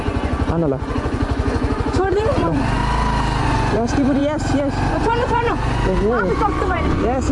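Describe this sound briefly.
Motorcycle engine running at low revs with evenly spaced firing pulses.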